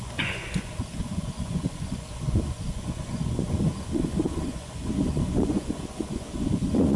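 Wind buffeting the camera microphone: a gusty low rumble that rises and falls, growing stronger in the second half.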